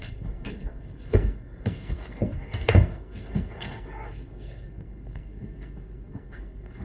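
Two large dogs, a Labernard puppy and its father, playing tug of war over a plush toy, with a cluster of short, loud dog vocalizations between about one and three and a half seconds in. The rest is quieter, with a few faint clicks.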